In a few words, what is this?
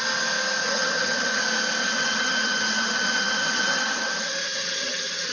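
belt sander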